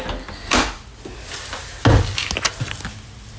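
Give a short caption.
A door and footsteps indoors: a handful of separate knocks and thumps.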